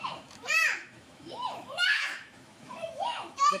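Indian ringneck parrot giving a series of short, high-pitched squawky calls, each rising and then falling in pitch, about half a dozen in a row.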